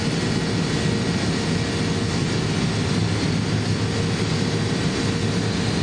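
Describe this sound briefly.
Cabin noise inside a British Aerospace Jetstream 32 in flight: its twin Garrett TPE331 turboprops and propellers give a loud, steady drone. The drone has a deep hum and a fixed higher tone running through it.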